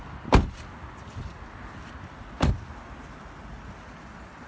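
The doors of a 2016 Toyota Camry being shut twice, about two seconds apart, each a single sharp impact, the first the louder.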